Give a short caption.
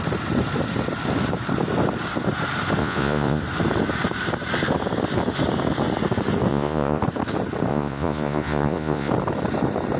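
Wind buffeting the microphone over the rumble of a moving vehicle, loud and steady throughout.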